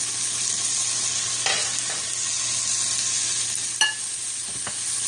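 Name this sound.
frying pan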